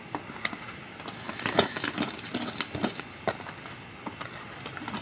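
Fork stirring cake batter in a stainless steel bowl: faint, irregular scrapes and light clicks of the fork against the bowl.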